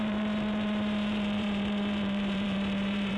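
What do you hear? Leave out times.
Motor and propeller of a radio-controlled P-51 Mustang model in flight, picked up close by the onboard camera: a loud, steady buzzing drone. Its pitch steps up and down a little a few times with throttle changes.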